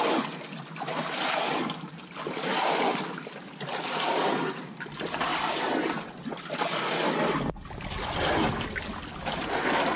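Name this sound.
water splashing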